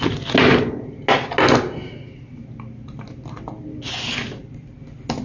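Laptop keyboard keys being pressed: two sharp, loud clicks about a second apart near the start, then a few light taps, a brief rustle about four seconds in and one more click near the end.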